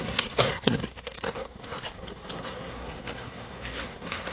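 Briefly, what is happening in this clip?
Feet of a powered bipedal walking robot striking and scuffing a wooden walkway: a string of knocks and clatters.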